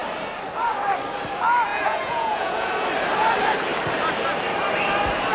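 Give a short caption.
Football stadium crowd.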